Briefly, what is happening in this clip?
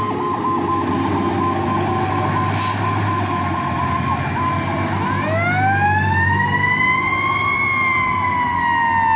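Fire engine siren wailing over the truck's engine rumble.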